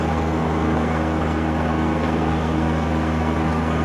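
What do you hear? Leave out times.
Kubota BX2680 sub-compact tractor's three-cylinder diesel engine running steadily at a constant speed while it drives the rear-mounted snowblower throwing snow.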